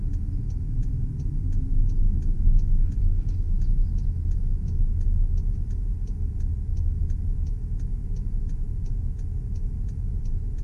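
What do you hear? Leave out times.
Cabin sound of a 2003 GMC Sierra 2500HD's 6.0-litre V8 truck under way.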